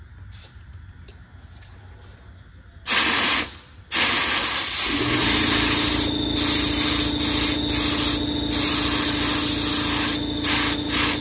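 Harbor Freight purple HVLP gravity-feed paint gun spraying primer: a short blast of air about three seconds in, then a near-continuous loud hiss that breaks off briefly several times. A steady low hum sets in about a second after the long spray begins.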